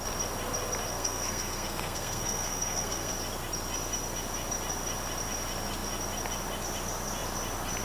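Insects trilling: a faint, steady high-pitched chorus with a low hum underneath.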